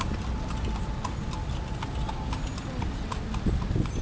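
Horse's hooves clip-clopping on the paved street as it pulls a calandria, a horse-drawn carriage, at an even pace of about three strikes a second, over a steady low rumble.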